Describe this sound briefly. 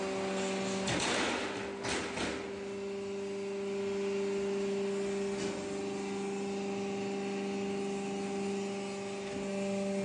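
Bending press machine running with a steady motor hum, broken by a few sharp clanks.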